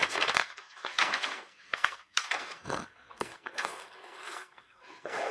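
Crumpled brown kraft packing paper rustling and crinkling as it is handled and pulled out of a cardboard shipping box, in irregular bursts with a couple of light knocks and a quieter stretch in the middle.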